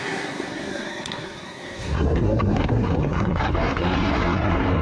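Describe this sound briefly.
Motorcycle engine and road noise recorded on helmet cameras across three separate ride clips.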